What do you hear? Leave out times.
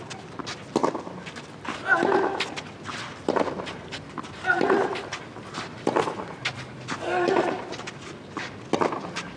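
Tennis rally on a clay court.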